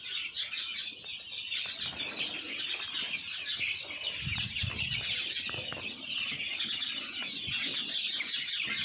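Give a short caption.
A large flock of young chickens peeping and cheeping all at once, a dense, continuous chorus of high chirps.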